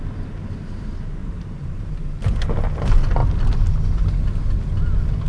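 Low rumble of a car's tyres and engine heard from inside the cabin while driving. About two and a half seconds in it grows louder and rougher, with a few sharp knocks, as the car rolls from asphalt onto a gravel road.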